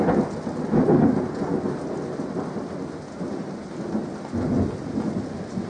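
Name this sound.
rumble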